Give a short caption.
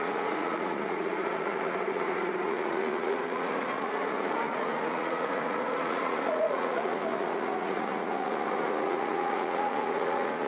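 Karosa B941 articulated city bus engine running while the bus is under way, over steady road and drive noise.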